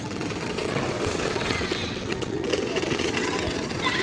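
Steady outdoor background noise with faint voices in the distance.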